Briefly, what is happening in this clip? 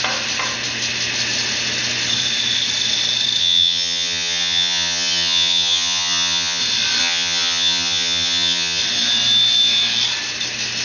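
Contractor-style table saw running with a steady motor hum.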